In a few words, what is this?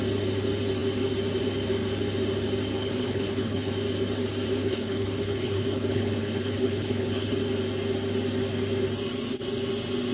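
metal lathe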